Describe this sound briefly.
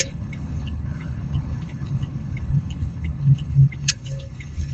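Steady low engine and tyre rumble inside an Opel Meriva's cabin while driving.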